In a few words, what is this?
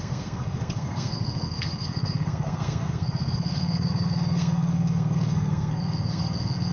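cricket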